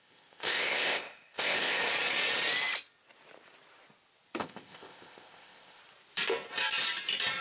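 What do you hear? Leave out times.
A power drill with a step drill bit cutting through the thin metal wall of a pony keg to enlarge a hole.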